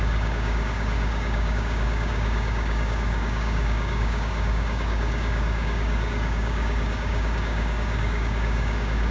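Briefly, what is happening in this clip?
Mack R600 truck's diesel engine idling steadily, heard from inside the cab.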